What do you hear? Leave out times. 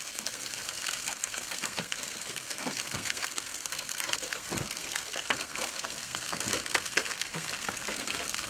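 Heavy rain mixed with large hail coming down hard: a steady hiss peppered with frequent, irregular sharp knocks of hailstones striking.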